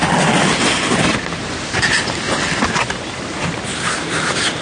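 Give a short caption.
Irregular rustling and scuffing of clothing and a handheld camera being moved around.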